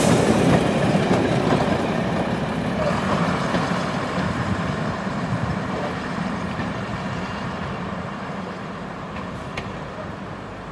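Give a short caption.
A four-car British Rail Class 108 diesel multiple unit pulling away and passing close by: its underfloor diesel engines run under power, with wheel and rail noise.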